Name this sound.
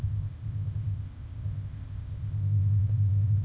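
cat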